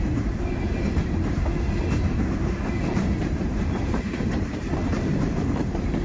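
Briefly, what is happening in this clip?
Loaded-train freight cars of a Norfolk Southern coal train rolling steadily past, steel wheels on the rails with a continuous rumble and clickety-clack over the rail joints.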